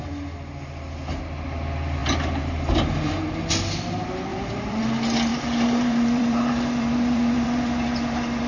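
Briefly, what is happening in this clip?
Peterbilt 348 garbage truck's diesel engine running steadily at idle, with sharp clanks and knocks of plastic trash carts against the Heil Formula 5000 rear loader's cart tipper and hopper.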